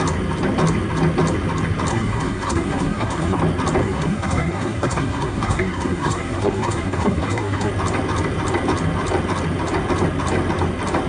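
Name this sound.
milling machine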